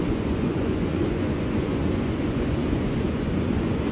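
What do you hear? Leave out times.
Steady rushing of a fast-flowing rocky stream pouring over rapids and a small waterfall, an even, unbroken wash of water noise.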